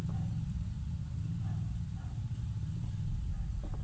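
A steady low rumble, with a few faint clicks near the end.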